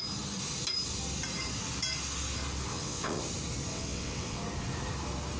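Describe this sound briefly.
Four sharp metallic clinks.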